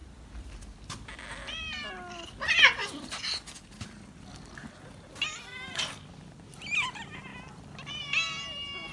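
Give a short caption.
House cats meowing over and over, begging to be fed.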